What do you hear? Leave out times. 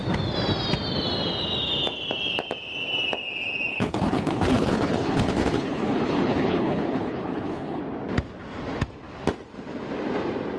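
Aerial fireworks display: a rapid string of shell bursts over continuous crackling.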